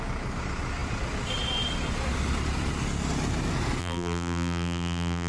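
Vehicle engine rumble of street traffic, growing louder from about one and a half seconds in as a vehicle passes close by, with two short high-pitched beeps.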